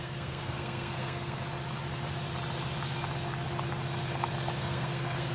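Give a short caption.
Loaded coal train under way upgrade.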